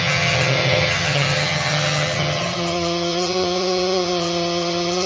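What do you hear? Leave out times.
Stihl two-stroke chainsaw crosscutting the ends off an alder log: the engine holds high, steady revs in the cut, and the throttle is let off several times.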